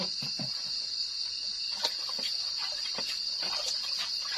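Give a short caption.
A steady, high-pitched night chorus of crickets, with scattered small knocks and taps over it.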